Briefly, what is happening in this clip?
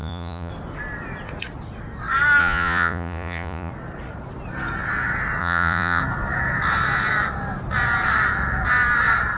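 Crows cawing.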